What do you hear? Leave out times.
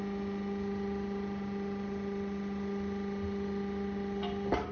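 Hydraulic power pack of a double-action scrap baler running.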